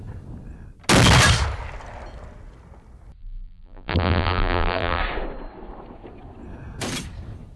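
Three loud .50 caliber rifle shots, each a sharp report that fades in a ringing tail: about half a second in, about three and a half seconds in, and about a second before the end. The middle one stays at full strength for about a second before it fades.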